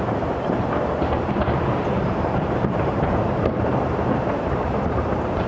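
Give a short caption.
Aerial fireworks shells bursting in rapid succession, heard from far off so that the bursts merge into a continuous low rolling rumble like thunder.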